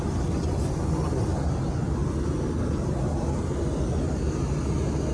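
Airliner cabin noise in flight: a loud, steady rushing drone, heaviest in the low end.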